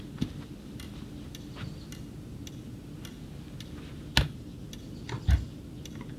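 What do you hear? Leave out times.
A steady run of faint, evenly spaced ticks over a low hum, with a few louder knocks and thuds in between.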